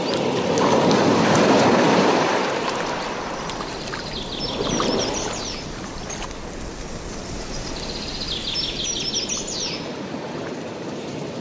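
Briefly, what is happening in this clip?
Canoe paddle strokes swishing through lake water a few times, slowly. Several birds sing over them.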